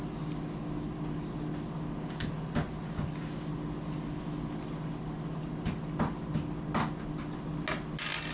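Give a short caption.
Scattered small clicks, taps and clinks of metal salt and pepper shakers and a measuring spoon being handled over a mixing bowl.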